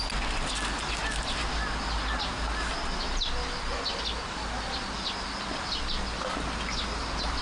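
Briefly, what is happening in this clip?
Small birds chirping now and then over a steady outdoor background.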